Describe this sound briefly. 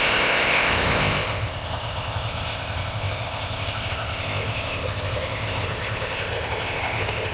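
Diesel engines of maize silage machinery, forage harvesters and tractors, running steadily in several shots cut together, the engine note changing abruptly at each cut. A brief sharp knock comes late on.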